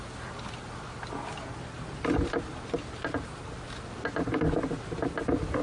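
Irregular knocks and thuds starting about two seconds in, a few heavy low ones among lighter clicks.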